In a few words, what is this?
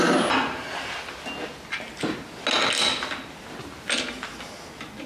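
wood lathe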